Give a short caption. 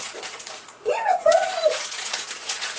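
Crinkling and rustling of a Pocky snack wrapper being handled and pulled open.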